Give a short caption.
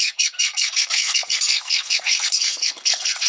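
Peach-faced lovebird chicks begging for food, a rapid and almost nonstop stream of high squawking calls, with only brief pauses, while food is held out to them in a feeding tube.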